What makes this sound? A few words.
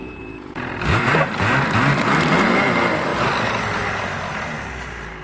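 snowmobile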